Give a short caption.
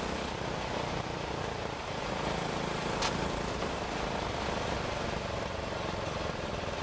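Intrepid racing kart's engine running on the move, its pitch rising and falling as the throttle opens and closes.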